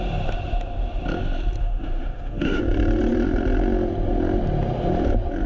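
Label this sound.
dirt bike engine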